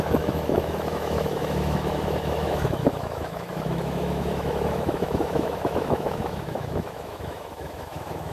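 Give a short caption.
A small engine running steadily.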